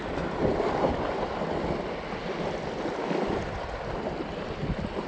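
Gale-force wind buffeting the microphone in a steady rumbling rush, with the sea washing against the rocks underneath.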